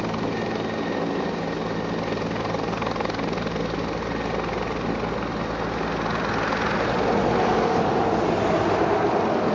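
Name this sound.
helicopter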